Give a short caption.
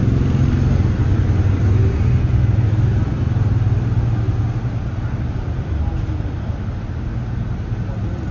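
City street traffic dominated by motorbike and scooter engines running and passing.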